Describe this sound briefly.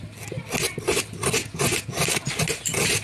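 Kitchen knife slicing through a red onion against a hard board.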